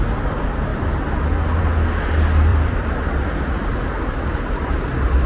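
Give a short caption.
Steady road traffic noise along a wide city avenue, with low wind rumble on the microphone.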